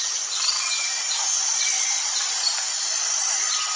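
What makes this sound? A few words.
insects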